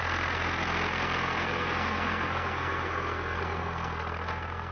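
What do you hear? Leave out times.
Swaraj 744 tractor's three-cylinder diesel engine running steadily as it pulls an implement across a field. It swells as the tractor passes close.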